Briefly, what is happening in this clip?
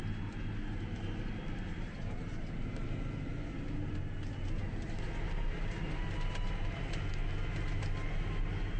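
John Deere 8R tractor running steadily under load, heard from inside the cab.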